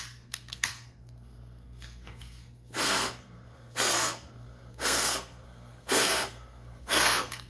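Five hard breaths blown out through a KF94 face mask at a lighter flame, each a short rush of air about a second apart, a test of how much air passes through the mask. A few light clicks come near the start.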